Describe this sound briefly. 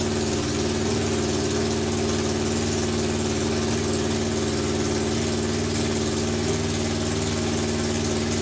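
Honda CB750 SOHC four-cylinder engine idling steadily with no silencers, while its carburettors are being synchronised.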